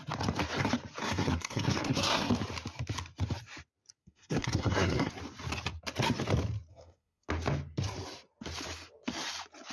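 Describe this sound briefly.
Cardboard packaging of an easy-open box being pulled apart and handled.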